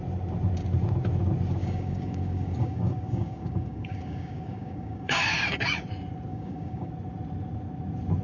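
Car cabin noise while driving: a steady low engine and road rumble with a faint steady whine. About five and a half seconds in comes a short, loud burst of noise lasting roughly half a second.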